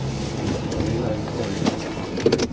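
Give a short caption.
A pickup truck towing a utility trailer drives past, over a low steady hum, with muffled voices in the background.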